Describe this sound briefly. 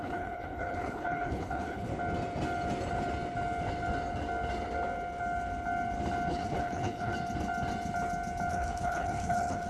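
Iyotetsu 700 series electric train rolling slowly across a flat diamond crossing with tram tracks, its wheels rumbling and knocking over the rail joints. A level-crossing warning bell rings steadily and repeatedly throughout.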